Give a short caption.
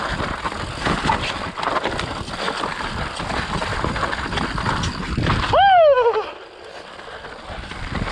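Mountain bike riding fast down a dirt trail: tyre rumble over dirt and rock, rattling knocks from the bike and wind on the microphone.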